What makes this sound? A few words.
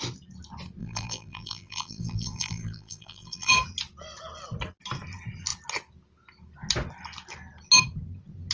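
chewing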